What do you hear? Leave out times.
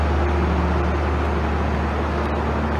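Steady low drone of a stationary passenger train's diesel engine running at idle, fading slightly.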